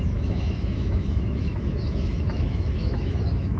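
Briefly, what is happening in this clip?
Outdoor ambience.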